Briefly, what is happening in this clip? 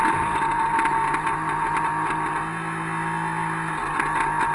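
Twin 380-size brushed electric motors of an RC harbour boat running with a steady high whine, along with water noise from the hull.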